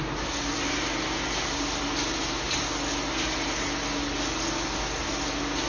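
Bathroom ceiling exhaust fan running: a steady rushing noise with a low, even hum.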